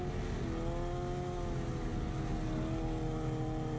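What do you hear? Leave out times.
Off-road race buggy's engine running hard at high, steady revs, over a constant rush of wind noise.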